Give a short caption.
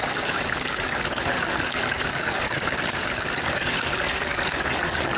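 Spring water falling in a thin stream from a mossy rock into a pond: a steady trickle and splash, dotted with small drips.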